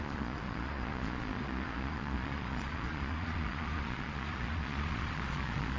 This was recorded by Washington's crossing on the Delaware river.
Titusville, NJ, USA, 16 October 2013